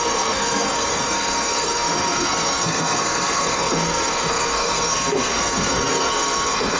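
Stearnel electric heat gun running steadily, a hiss of blowing air with a faint steady whine, as it melts plastic scraps into the break of a broken plastic fridge door shelf.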